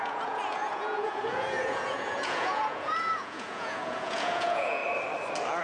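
Indistinct chatter and calls of spectators in an ice hockey rink, several voices overlapping, with a few sharp knocks from play on the ice.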